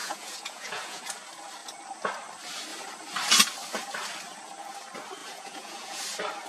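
Pale-chinned blue flycatcher bathing in a shallow stream: scattered small splashes and patters of water, the loudest about three seconds in, with a quick run of ticks near the end.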